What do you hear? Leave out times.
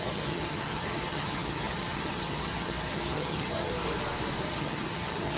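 Steady rushing background noise with a faint high-pitched whine.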